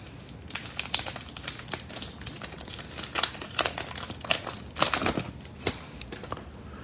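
Foil wrapper of a trading-card pack crinkling and tearing as it is peeled open by hand: a faint run of irregular crackles and rustles that dies away near the end.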